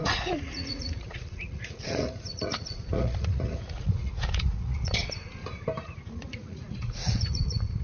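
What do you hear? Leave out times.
Crabs being cleaned by hand: shells and legs cracked and snapped off, giving scattered sharp clicks and snaps at an uneven pace.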